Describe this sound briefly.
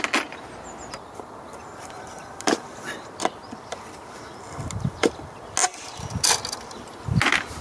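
Irregular sharp clicks and snaps of pliers working on a chain-link fence, gripping and pulling the wire and its metal fastenings at a fence post. A few of the snaps ring briefly.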